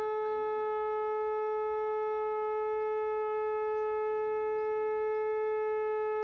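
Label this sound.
conch shell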